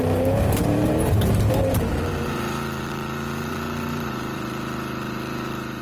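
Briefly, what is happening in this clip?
Car doing a burnout: the engine revs hard while the rear tyres spin on pavement.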